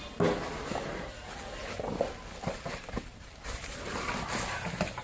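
Elephant calf and its mother moving over dry dirt and leaves: scattered faint scuffs and steps, with a sharp knock about half a second in.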